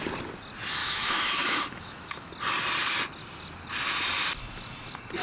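Mouth-inflating an air sleeping pad: four strong breaths blown into its valve, each a short hiss of air, about one every second and a half.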